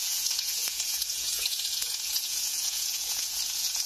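Onions and green chillies sizzling as they fry in hot oil in a pressure cooker, a steady high hiss with a few light clicks of a steel ladle against the pot.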